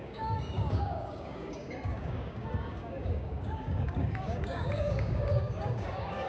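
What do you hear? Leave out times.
A basketball being dribbled and bouncing on a hardwood gym floor during a game, against steady chatter from spectators, echoing in a large gymnasium.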